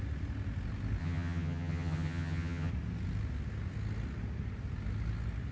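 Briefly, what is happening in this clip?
Diesel engines of heavy earthmoving machinery, a wheel loader and a Caterpillar wheeled excavator, running steadily with a low drone that holds level throughout.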